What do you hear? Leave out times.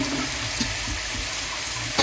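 Halved blue crabs being stirred in a pot: a utensil knocks against the pot and the shells clatter irregularly, over a steady sizzle.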